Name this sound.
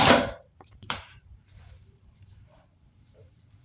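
handling noise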